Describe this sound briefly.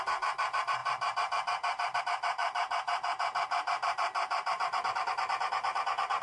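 Steam chuff from a G scale model steam locomotive's sound system.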